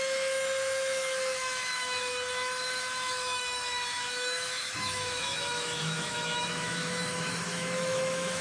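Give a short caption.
Rotary-tool spindle on a homemade CNC mill running at high speed and cutting into a wooden board. It gives a steady high whine whose pitch sags a little and recovers as the bit takes load.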